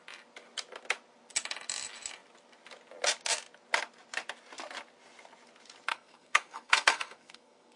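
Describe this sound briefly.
Handling noise as a Roland TR-505 drum machine's plastic case is turned over and taken apart: irregular clicks, knocks and short clattering rattles against a wooden table.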